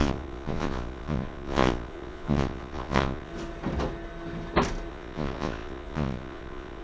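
Steady electrical hum in a stopped tram's cab, with about ten irregular sharp clicks and knocks over a few seconds.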